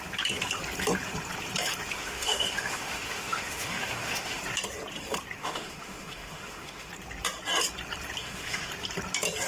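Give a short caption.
A metal slotted ladle knocking and scraping against an aluminium pot as boiled chicken and turkey pieces are lifted, dripping, out of their broth and dropped into a pan of eggplant sauce. Short clinks come at irregular intervals over a steady hiss.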